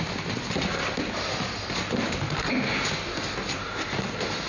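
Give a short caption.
Fighters scrambling and grappling on a training mat: irregular thuds and scuffling of bodies and feet.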